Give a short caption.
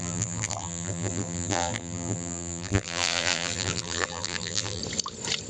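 Water splashing and sloshing as hands work inside a submerged net fish trap, with water trickling and dripping.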